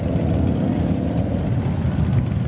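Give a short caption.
Large touring motorcycles and a motorcycle trike cruising slowly past one after another, a continuous low engine sound with no break.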